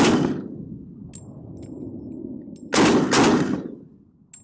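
Daniel Defense DDM4 5.56 semi-automatic rifle fired in rapid double shots: one shot right at the start, then a quick pair about half a second apart around three seconds in. Each report echoes away in a low rumble, with a few faint metallic pings in between.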